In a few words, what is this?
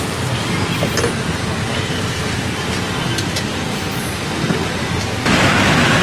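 road traffic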